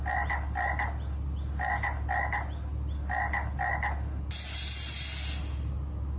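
Frog croaking: six short croaks in three pairs. About four and a half seconds in, a snake hisses once for about a second, louder than the croaks.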